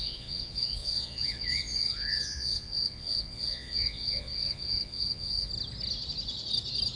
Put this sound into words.
Soundscapes > Nature
Forest clearing during spring #2 with crickets in the foreground + birds in the bg
#0:58 plane overhead